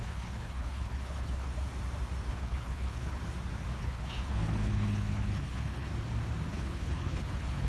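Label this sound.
engine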